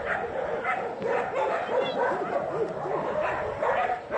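A young puppy yapping: quick, high-pitched yips and short barks, many in a row.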